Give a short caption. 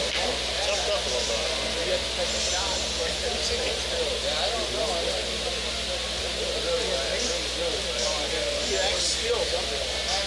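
Indistinct chatter of people in a pool hall over a steady low hum, with a few sharp clicks.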